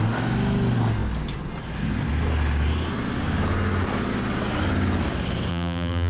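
A 4WD's engine revving in repeated surges, the pitch climbing and dropping every second or two, as it works at a slippery, muddy climb.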